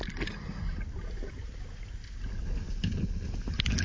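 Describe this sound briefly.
Scuba diver breathing through a regulator underwater.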